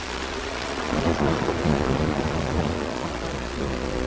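Steady rain with low rolling thunder that swells from about a second in.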